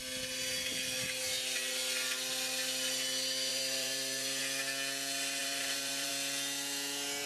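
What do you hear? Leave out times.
Front-load washing machine's drive motor, out of the machine and still wired up, running with a steady whine made of several tones that drift slowly in pitch.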